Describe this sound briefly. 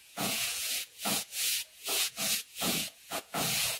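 Blackboard duster wiping chalk off a blackboard.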